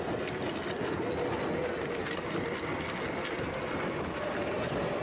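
Toy car rolling and rattling as it is towed over a gravel road, its wheels crunching on the stones, with a faint steady hum that rises slightly in pitch underneath.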